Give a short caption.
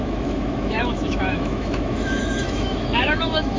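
Steady low rumble of a car running, heard inside the cabin, with people's voices talking over it.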